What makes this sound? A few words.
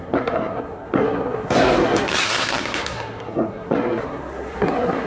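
fireworks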